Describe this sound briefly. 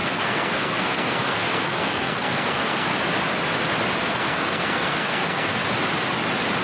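Steady loud rushing water, an even hiss-like roar with no rhythm.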